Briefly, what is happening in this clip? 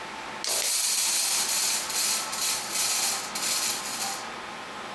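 Fog machine firing a burst of fog.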